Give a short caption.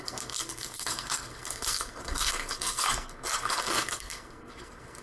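Hockey trading cards being flipped through and shuffled by hand.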